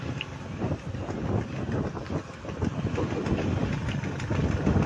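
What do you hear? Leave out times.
Motor vehicle running along a road at riding speed: engine and road noise, an uneven low rumble.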